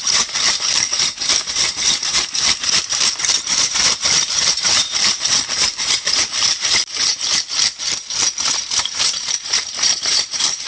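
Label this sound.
bottle caps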